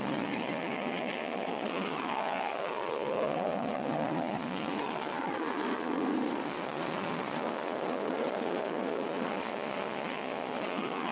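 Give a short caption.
Fiat G.91 jet fighter's engine noise, a steady loud rush that swoops down and back up in pitch several times as the aircraft passes.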